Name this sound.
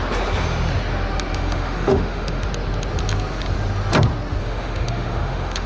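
ambience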